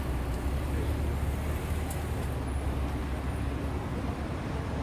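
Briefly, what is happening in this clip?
City street traffic noise: a steady hum of passing vehicles.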